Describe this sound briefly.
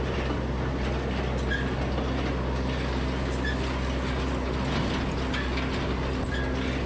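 Yanmar tractor's diesel engine running steadily while towing, with the continuous rattle and clatter of an antique side-delivery hay rake's reel and tines turning behind it, and scattered small clicks.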